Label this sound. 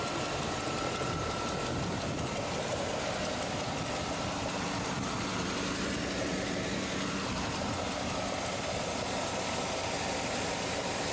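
truck engine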